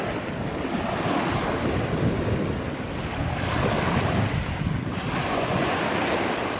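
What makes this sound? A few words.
lake waves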